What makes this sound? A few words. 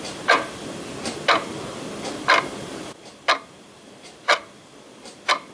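clock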